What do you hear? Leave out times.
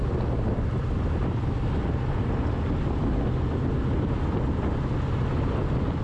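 Cruiser motorcycle engine running steadily under way, mixed with wind buffeting the microphone.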